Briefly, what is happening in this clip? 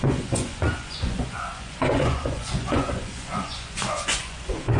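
A primer-patched car fender being set onto a welded steel stand and shifted into place: a run of about seven irregular knocks and clunks against the metal.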